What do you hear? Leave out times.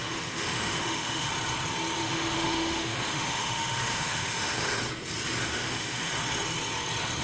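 Roughing gouge cutting a spinning spindle blank on a wood lathe: a loud, continuous scraping hiss of shavings peeling off, over the steady hum of the running lathe.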